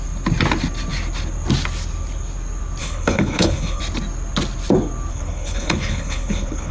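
Paintbrushes clicking and rubbing against the hanging rods and plastic sides of a painter's toolbox as they are hung and pushed into place: scattered light knocks, the sharpest about five seconds in.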